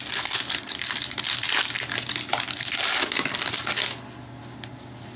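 A trading-card pack wrapper being handled and torn open, crinkling for about four seconds before it stops suddenly.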